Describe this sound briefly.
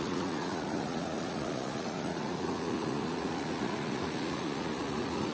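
Steady rush of sea surf: small waves breaking and washing up over flat wet sand.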